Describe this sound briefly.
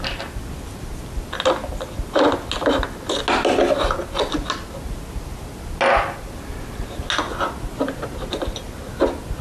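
Irregular clicks, taps and light metal knocks of hands working the folding metal pedal of a Gotway Mten3 electric unicycle and a hex key against its pedal bracket and plastic shell.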